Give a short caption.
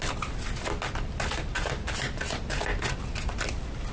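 A deck of oracle cards being shuffled by hand: a faint, irregular run of card clicks.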